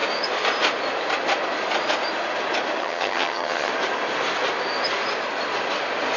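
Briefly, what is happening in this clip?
Freight train cars rolling slowly past, a steady rumble and rattle of steel wheels on rail.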